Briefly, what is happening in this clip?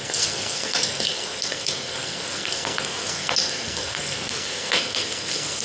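Cabbage pakoras (gram-flour batter fritters) deep-frying in hot oil: a steady sizzle with frequent sharp crackles and pops.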